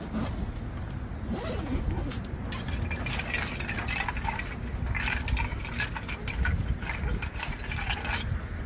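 A long spoon stirring a drink in a glass mug, with rapid clinking and rattling against the glass from about two and a half seconds in until shortly before the end. A steady low rumble lies underneath.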